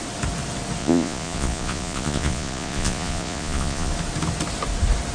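Typing on a laptop keyboard: scattered light key clicks, over a faint steady hum.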